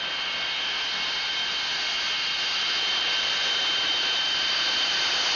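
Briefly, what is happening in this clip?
Saab 37 Viggen's single Volvo RM8 turbofan running at taxi power as the jet rolls past along a road.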